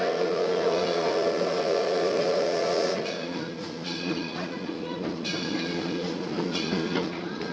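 Steam locomotive whistle blowing a long blast for a whistle post, cutting off sharply about three seconds in, over the clatter of the train running.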